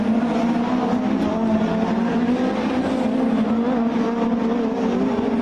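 A pack of 2-litre BTCC touring cars, led by BMW 3 Series saloons, racing past at high revs. Several engine notes overlap and waver steadily.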